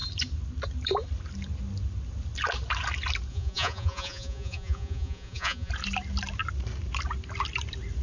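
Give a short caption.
Hands splashing, scooping and pouring water in shallow water, in irregular splashes and drips.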